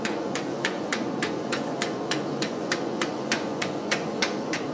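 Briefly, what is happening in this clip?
Hammer blows on a red-hot 16 gauge steel disc, dishing it into an eye bolt clamped in a vise.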